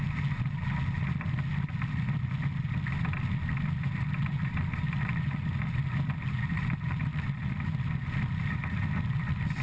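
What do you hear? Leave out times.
Steady, loud rumble and rush of ČSD 475.179's driving wheels and running gear rolling on the rails at about 100 km/h, heard from right beside the wheels.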